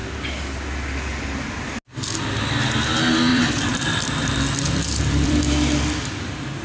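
Steady background noise, a low hum under a hiss, that drops out for a moment about two seconds in.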